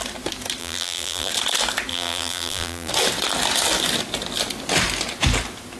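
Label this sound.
card pack wrapper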